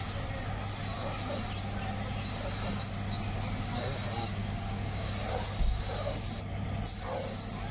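Compressed-air paint spray gun hissing steadily as paint is sprayed onto a car's front fender, over a steady low hum. A single thump sounds a little past five seconds in, and the hiss cuts out briefly about six seconds in.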